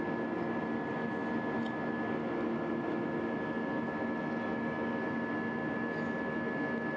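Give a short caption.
Airbus A320 jet engines heard from inside the cabin over the wing during the climb after takeoff: a steady drone with several held whining tones.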